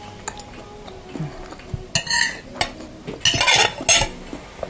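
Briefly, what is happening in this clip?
Fork and knife clinking and scraping on a plate during a meal.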